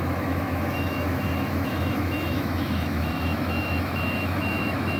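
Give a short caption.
Yanmar rice combine harvester running steadily under load while it cuts rice, its diesel engine and threshing machinery giving a deep, constant drone.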